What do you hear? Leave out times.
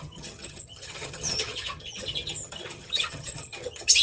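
Aviary budgerigars fluttering and flapping their wings, with many short high chirps.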